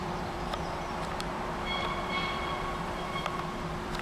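Steady machinery hum with a few sharp clicks, and a high squealing tone for about a second and a half partway through.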